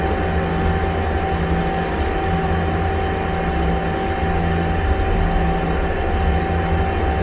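Steady hum of a Mazak CNC lathe standing powered up: a low drone with a constant whine over it.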